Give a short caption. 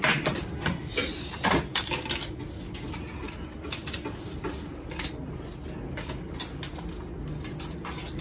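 Hard plastic parts of a Zebra card printer clicking and knocking as the printer is taken apart by hand.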